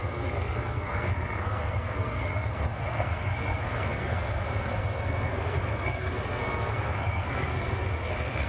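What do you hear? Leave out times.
Boeing 737-800's CFM56-7B turbofan engines spooling up to takeoff thrust.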